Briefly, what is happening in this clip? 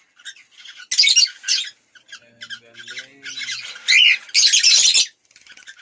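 Cockatiels calling in repeated bursts of harsh chattering and squawks, broken by short pauses.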